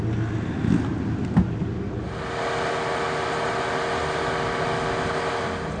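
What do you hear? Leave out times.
Off-road 4x4 engines running, the sound changing abruptly from shot to shot.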